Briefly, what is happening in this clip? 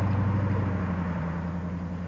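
1991 Corvette convertible's V8 engine as the car drives past.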